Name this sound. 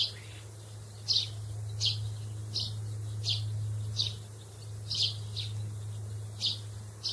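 bird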